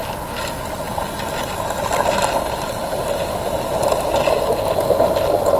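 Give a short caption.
Hammerhead Resort 30-inch battery-powered pool vacuum at work in the water: a steady swishing of water with a faint motor whine, broken by scattered light clicks and knocks.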